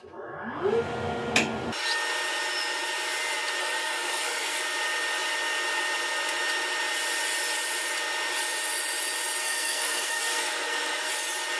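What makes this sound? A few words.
bandsaw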